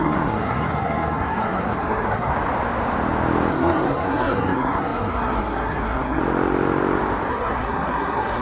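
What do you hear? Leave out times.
Busy city street traffic: a steady din of car engines and tyres, with several vehicles passing whose engines rise and fall in pitch.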